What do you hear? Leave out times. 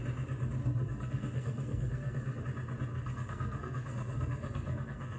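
ALCo diesel locomotive engine chugging hard as the locomotive accelerates, heard through a screen's speakers.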